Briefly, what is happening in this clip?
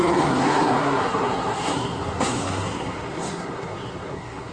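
A small engine running at a steady high pitch.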